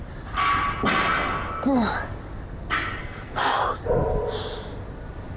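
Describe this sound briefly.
A man grunting and breathing hard through heavy dumbbell curls.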